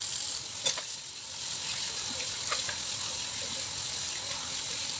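Kitchen tap running steadily into a sink while a luffa is rinsed under it, with a few light knocks as it is handled. The water starts abruptly just after the start.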